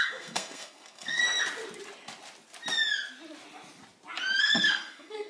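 Girls shrieking in high-pitched cries, about four of them a second or two apart, the loudest near the end, as they wrestle on the floor, with a few knocks in between.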